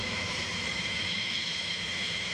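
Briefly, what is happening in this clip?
F-15E Strike Eagle's twin jet engines with a steady high whine while the jet taxis.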